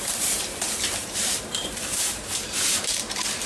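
Food wrap crinkling and rustling in short, irregular crackles as it is peeled off a baking tin of dough.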